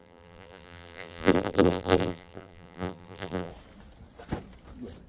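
RC rock crawler knocking and scraping against a concrete edge as it tries to climb, with a quick cluster of hard knocks about one and a half seconds in, then a few single knocks.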